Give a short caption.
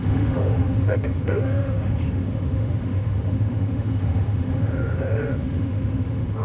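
Trane XV80 gas furnace: the draft inducer runs with a low rumble.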